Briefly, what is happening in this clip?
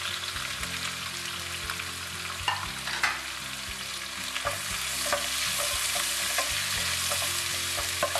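Sliced onions sizzling in hot oil and ghee in a non-stick kadai, stirred with a wooden spatula that now and then knocks and scrapes against the pan.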